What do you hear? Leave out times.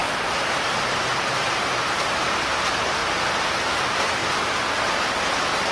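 Heavy rain falling steadily, a loud, even hiss.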